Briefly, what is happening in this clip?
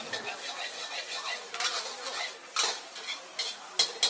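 Egg fried rice sizzling in a wok as a metal ladle stirs and scrapes it, with sharp clanks of the ladle against the wok at irregular moments.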